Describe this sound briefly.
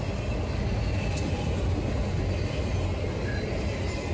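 Autorack freight cars rolling past close by: a steady, loud rumble of steel wheels on the rails.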